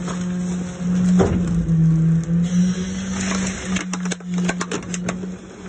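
Garbage truck's hydraulic packer blade crushing a plastic child's car seat and bagged trash, over the steady hum of the truck's engine and hydraulics. Plastic cracks and crunches, with a run of sharp snaps about three and a half to five and a half seconds in.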